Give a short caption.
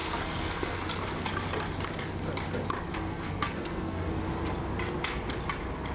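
Demolition excavator with a hydraulic crusher attachment running steadily at work, its engine hum under repeated cracks and clatter of concrete and brick being broken and falling.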